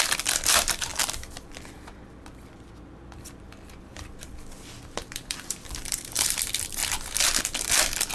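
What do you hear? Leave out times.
Foil trading-card pack wrapper crinkling and being torn open by hand, in two bouts of crackling with a quieter pause between.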